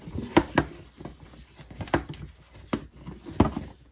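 Hands tying a satin ribbon around a cardboard gift box: soft rustling of the ribbon with a handful of light, sharp knocks and taps against the box.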